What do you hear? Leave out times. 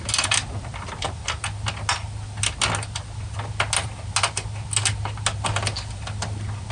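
Irregular small clicks and taps as a PCI graphics card is handled and pressed into its slot on a Power Mac G3 logic board, over a low steady hum.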